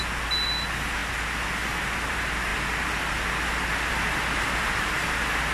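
Two short high beeps from the electric ceramic cooker's touch controls about half a second and half a second in, the second one longer, over a steady loud rushing of storm wind.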